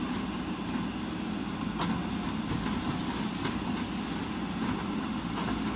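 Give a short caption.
JCB backhoe loader's diesel engine running steadily as the backhoe bucket works.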